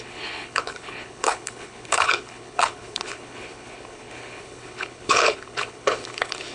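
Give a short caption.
White fluffy slime being squeezed, poked and kneaded by hand in a plastic tub, making irregular sticky clicks, pops and crackles.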